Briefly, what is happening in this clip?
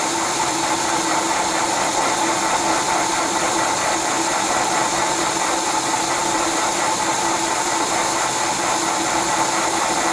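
Milling machine running a Woodruff keyseat cutter into the arbor shaft, cutting a key seat: a steady machine sound with a few held tones and a high hiss.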